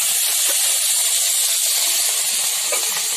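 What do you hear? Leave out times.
Small puti fish sizzling steadily as they fry in hot mustard oil in a kadai, being turned with a metal spatula.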